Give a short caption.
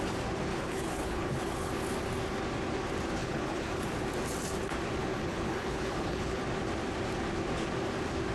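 Steady low hum of room background noise, like an air conditioner or fan.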